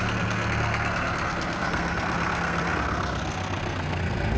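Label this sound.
tractor engine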